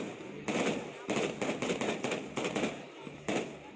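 Fireworks display, shells bursting one after another in quick succession, about two to three bangs a second, each with a short crackling tail.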